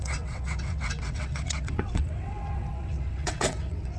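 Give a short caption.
Kitchen knife sawing and scraping through raw chicken at the joints in short repeated strokes. A few sharp metallic clicks follow.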